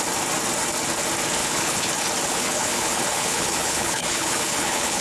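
Steady mechanical whirring noise, like a small motor running, with a couple of faint clicks.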